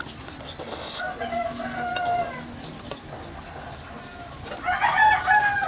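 A rooster crowing twice in the background: a shorter call about a second in, then a louder, longer crow about four and a half seconds in that ends on a long held note.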